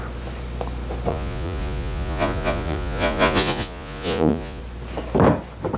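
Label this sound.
ruler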